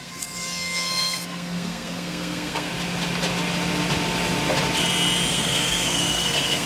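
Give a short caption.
CNC miter door machine's motor-driven circular saw blades running steadily and cutting miters in wooden door-frame pieces.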